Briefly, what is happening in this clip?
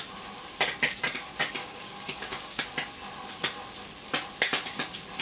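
High-voltage arcing from a microwave oven transformer driven at full power through an LG Philips 42-inch plasma panel: irregular sharp crackles and snaps over a steady electrical buzz.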